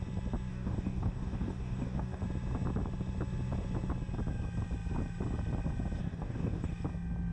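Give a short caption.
Electric motor and propeller of a Carbon-Z Cessna 150 RC floatplane running steadily at taxiing throttle, a steady whine, with water washing along the floats and wind on the onboard microphone.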